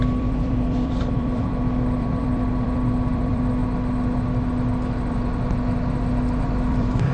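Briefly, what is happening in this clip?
Massey Ferguson tractor's diesel engine running steadily while driving, heard inside the cab.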